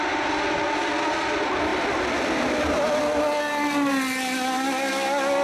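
Open-cockpit sports-prototype race car accelerating hard uphill, its engine at high revs. The pitch shifts about two and a half seconds in, then climbs slightly and holds.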